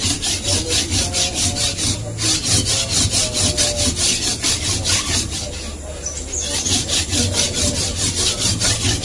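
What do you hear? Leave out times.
Parang blade stroked briskly back and forth on a coarse river-stone whetstone.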